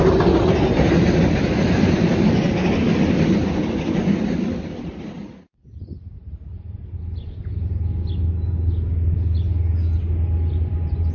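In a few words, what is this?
train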